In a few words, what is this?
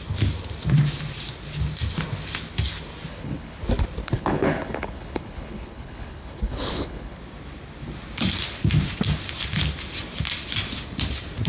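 card pack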